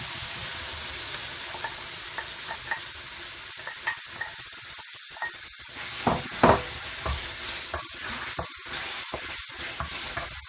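Minced beef, carrot and onion sizzling in a frying pan as they are stirred with a wooden spoon, with small knocks and scrapes. About halfway through, fried tomato sauce is tipped in from a bowl, and the sizzle grows quieter toward the end.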